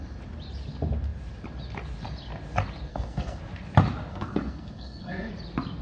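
Sharp knocks and taps from a courtyard cricket game, a hard ball striking bat and stone paving, with the loudest knock about four seconds in. Faint voices sound in the background.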